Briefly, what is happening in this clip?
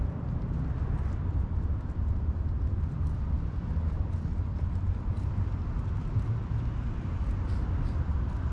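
Urban street ambience: road traffic, cars driving past over a steady low rumble.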